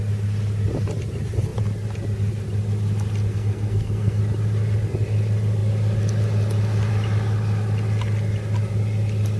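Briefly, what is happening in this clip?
New Holland T8020 tractor engine running steadily under load while pulling a forage wagon over grass windrows: a steady low drone that grows slowly louder as the tractor comes closer.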